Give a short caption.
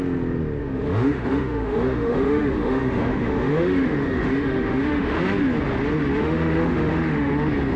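Ski-Doo 850 snowmobile's two-stroke engine under the rider, revving up and down over and over as the throttle is worked through deep powder.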